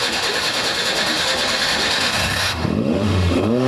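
Off-road competition vehicle's engine working hard: a dense mechanical whirr for the first two and a half seconds, then, after a short dip, the engine revs up and holds a steady high pitch.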